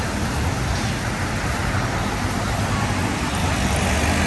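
Steady city street traffic noise: a continuous low rumble of engines and passing vehicles.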